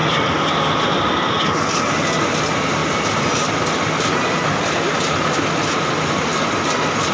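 Farm machinery running steadily at close range: an even engine drone with a constant high whine over it.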